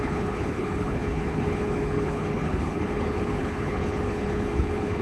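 Steady hum and whir of a 350 kW DC fast-charging station's power and cooling equipment while it charges a car, with one constant mid-pitched tone.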